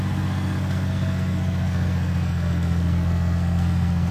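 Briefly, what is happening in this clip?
Nissan Patrol's diesel engine running at low revs while stuck in mud, its pitch drifting slowly up and down.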